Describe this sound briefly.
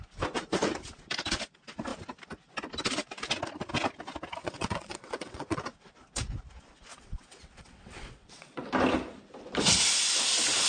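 Sheet-metal panels, grille and coil of an air-conditioner condenser unit clanking and scraping as they are pulled apart.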